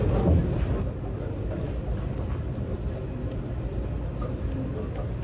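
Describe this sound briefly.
Bowling alley din: a steady low rumble from balls rolling on the lanes and the pinsetting machinery, with a few sharp knocks scattered through it.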